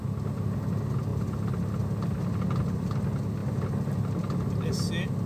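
Diesel engine of an Iveco truck running steadily in gear, heard from inside the cab as the truck descends a long mountain grade. It makes an even low drone.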